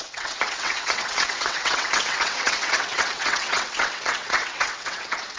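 Audience applauding, swelling in over the first half-second and then clapping steadily.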